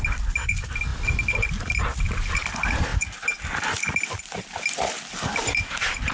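Small bell on a bird dog's collar tinkling irregularly as the English setter moves about, with low rustling that dies away about halfway through.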